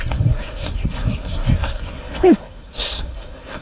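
Footsteps and rustling through grass, then a single short, loud animal call about two and a half seconds in that rises and falls in pitch, followed by a brief hiss.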